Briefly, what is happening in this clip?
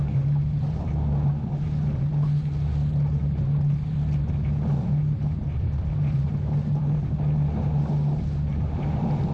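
A 200 hp outboard motor running steadily as a fishing boat travels at speed across choppy water, with water rushing along the hull and wind on the microphone.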